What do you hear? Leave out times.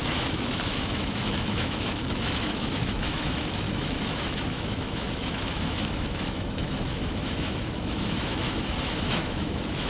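Heavy rain and strong wind beating on a moving car, heard from inside the cabin, with stronger gusts now and then: the wind and rain of a weak tornado's circulation as the car crosses its path.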